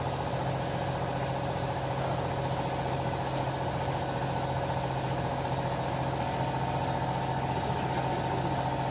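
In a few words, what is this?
hydraulic baler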